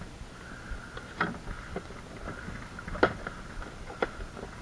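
A few light knocks and taps on a plastic kayak, spaced about a second apart, as a fishing rod and jig are handled in the boat.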